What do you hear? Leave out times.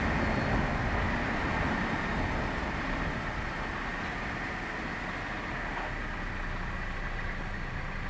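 Steady road and tyre rumble of a car driving slowly along city streets.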